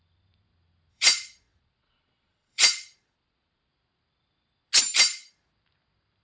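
Knife-stab hits, sharp and metallic, each with a short ringing tail: one, another about a second and a half later, then two in quick succession about two seconds after that.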